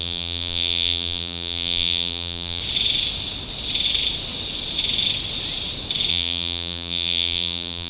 Soundscapes > Nature
Very loud insects (mostly cicadas but I think some other things are audible, including some flies buzzing by) in Tsitsikamma South Africa. Recorded with Clippy EM272s on 18 January 2025.